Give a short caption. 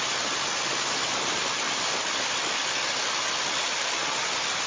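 An engine running steadily at an even speed, loud and unchanging.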